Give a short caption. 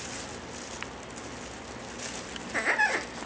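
Puppies at play.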